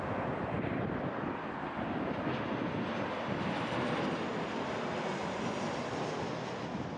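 Boeing 737 airliner on final approach with its landing gear down, its twin jet engines giving a steady roar of noise as it passes close by, with a faint high whine sliding slightly down in pitch in the second half. Wind buffets the microphone.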